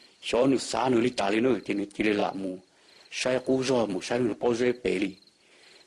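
A man narrating a story in Hmong, in two phrases with short pauses between them.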